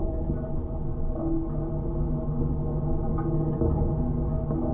Geophone recording of wind/cinetic sculpture on Christ King Hill